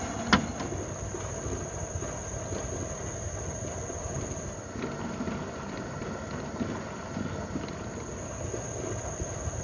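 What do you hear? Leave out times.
Insects droning steadily in one high continuous tone.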